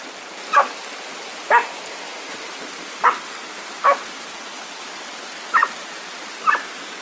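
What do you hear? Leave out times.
A dog giving short, high yips, one at a time and irregularly spaced, about twenty in all, over a steady low hiss.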